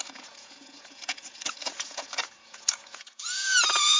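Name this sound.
tile saw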